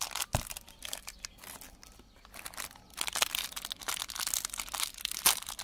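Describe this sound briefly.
Plastic candy wrappers crinkling and tearing as jelly candies are unwrapped by hand, in irregular bursts with occasional sharp clicks.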